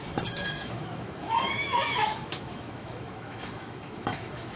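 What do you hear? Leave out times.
A butcher's large knife chopping goat meat and striking a wooden log chopping block: sharp knocks at irregular intervals.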